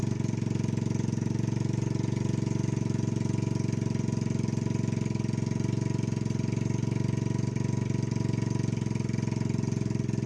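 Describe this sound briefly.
Lifan 125 single-cylinder four-stroke engine in a Honda XR70 pit bike, started from cold.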